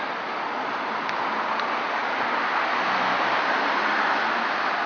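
Steady vehicle rumble and road-traffic noise that swells slightly and then eases, with no warning bells to be heard.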